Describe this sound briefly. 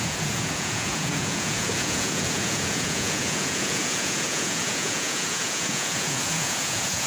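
Strong sea waves breaking and washing over a rocky shore: a continuous, steady rushing of surf.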